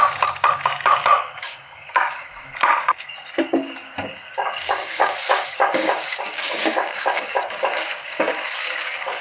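Fresh herb leaves rustling and crackling as hands sort and pluck them from a heap. Scattered clicks and taps come first, and a continuous dense rustle sets in about four and a half seconds in.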